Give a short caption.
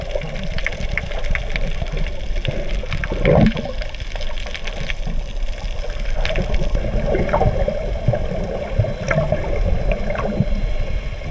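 Water sounds picked up by a camera underwater: a steady bubbling, rushing haze with scattered sharp clicks.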